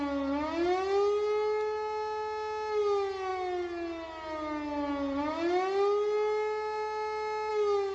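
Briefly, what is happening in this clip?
Civil defence siren sounding the one-minute 'Warnung' signal, a rising and falling wail.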